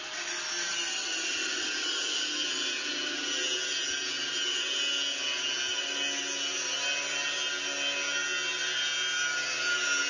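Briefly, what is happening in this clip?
Electric angle grinder with a cut-off disc cutting through a metal tube, a loud steady whine with grinding noise as the disc bites.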